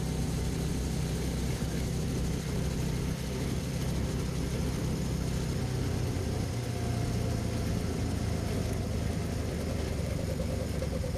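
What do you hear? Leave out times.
Go-kart's Harbor Freight Predator 212 single-cylinder four-stroke engine running steadily as the kart is driven along a road.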